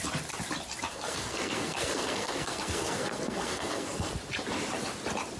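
Malamute-wolf puppies scrambling about in straw close to the microphone: rustling, scratching and soft snuffling, with irregular clicks.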